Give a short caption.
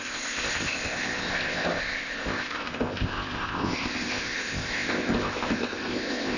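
Mountain bike rolling downhill on a dry dirt singletrack: knobby tyres running over dirt and small rocks, with frequent knocks and rattles from the bike.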